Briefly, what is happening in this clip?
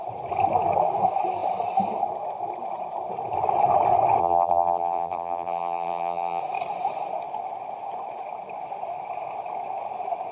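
Scuba divers breathing through their regulators, heard underwater.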